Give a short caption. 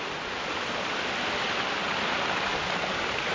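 Small garden waterfall cascading down over rocks.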